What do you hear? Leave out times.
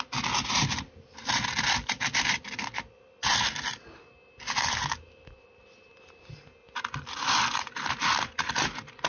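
Pieces of rough black opal stirred by hand, clattering and scraping against each other in irregular bursts of clicks, with a couple of short pauses.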